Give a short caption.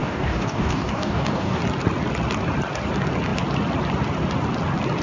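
Steady rain, a constant hiss dotted with many small sharp ticks of individual drops.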